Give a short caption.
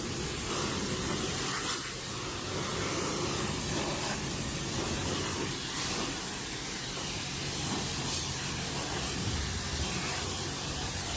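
Car-wash pressure wand spraying a high-pressure jet of water onto an engine bay.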